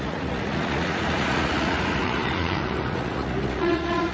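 Diesel engines of heavy haulage trucks working hard to pull a very heavy load up a climb, a steady low rumble with road and traffic noise. A short vehicle horn toot sounds near the end.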